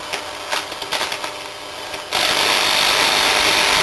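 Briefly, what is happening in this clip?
Washing machine universal motor, fed from a microwave oven transformer, running flat out with heavy arcing at its brushes: a loud, harsh, crackling running noise.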